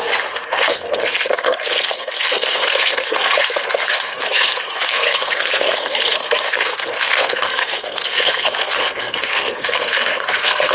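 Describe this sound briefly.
Rain pattering on waterproof clothing close to the microphone: a steady, dense crackle of small ticks.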